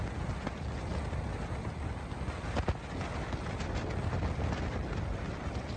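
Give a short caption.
Wind buffeting the microphone: a loud, continuous rumble with dense crackling.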